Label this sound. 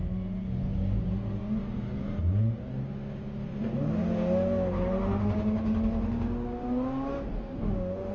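race car engine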